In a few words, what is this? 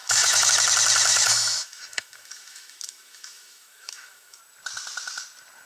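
airsoft gun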